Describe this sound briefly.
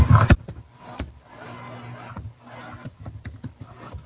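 Computer keyboard typing.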